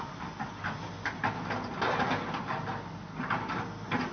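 Komatsu PC200-7 hydraulic excavator and dump truck with diesel engines running steadily, under a series of knocks and clatters of earth and rock being loaded into the steel truck bed, the loudest a sharp bang about two seconds in.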